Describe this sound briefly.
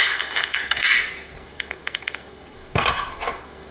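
Small steel brush-cutter parts clinking and clattering as they are handled and fitted: a flat metal washer going onto the trimmer gearbox's arbor. There are several bursts of sharp clinks.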